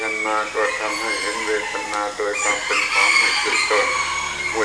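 A rooster crowing and clucking several times, mixed with a man speaking slowly.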